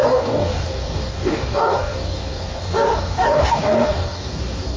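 A dog giving a string of short, high-pitched yips, about five in a few seconds, the last two coming close together.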